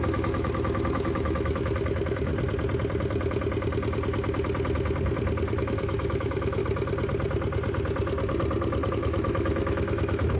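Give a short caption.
Lombardini LDA 96 single-cylinder air-cooled diesel engine of a Goldoni Export 16 HP motocultivator running steadily, a fast, even beat of firing pulses.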